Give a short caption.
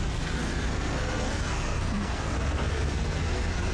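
Car driving slowly, heard from inside the cabin: a steady engine and road-noise hum with a low drone.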